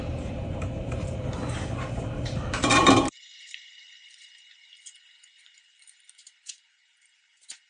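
Light clinks and clicks of small metal parts being handled while wiring a relay board with a soldering iron, over a steady background hiss, with a brief clatter a little over two and a half seconds in. The hiss stops abruptly just before three and a half seconds in, leaving a few faint, scattered ticks.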